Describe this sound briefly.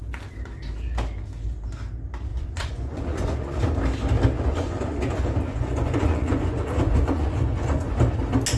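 Front-loading washing machine mid-wash.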